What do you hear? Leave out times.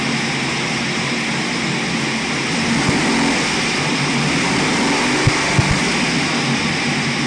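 Chevrolet V8 running on an engine dyno through tube headers, held near idle with its speed swelling up slightly a few times, while its ignition timing is checked with a timing light.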